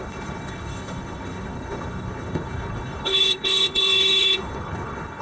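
Low rumble of traffic, then a car horn honks three times, two short toots and a longer blast, impatient honking in stopped traffic. Just before the end a man starts shouting.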